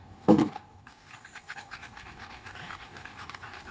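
A gardening sieve full of sand-and-compost potting mix being shaken to sift it. There is a single loud thump about half a second in, then a steady, rapid scratching rattle of grit and woody bits on the mesh.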